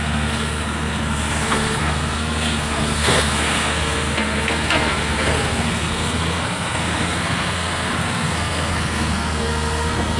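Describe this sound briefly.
Komatsu PC200 excavator's diesel engine running steadily under load, with a whine that shifts in pitch as the hydraulics work the long-reach arm and bucket.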